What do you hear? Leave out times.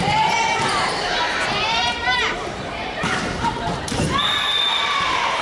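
Volleyball players calling out to each other in a large, echoing sports hall, with a ball thudding on the wooden court floor.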